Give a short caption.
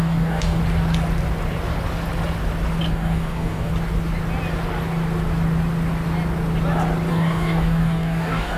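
A steady low hum at one unchanging pitch, over a low rumble, with faint voices of people around.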